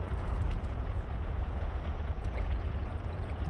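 Wind buffeting the microphone outdoors: a steady, uneven low rumble with a hiss of moving air above it and a few faint ticks.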